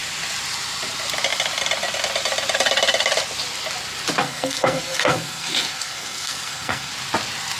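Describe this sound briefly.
Ground venison and bacon sizzling in a cast-iron skillet over charcoal.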